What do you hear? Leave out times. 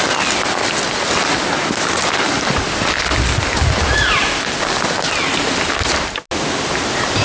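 Elk cow mews.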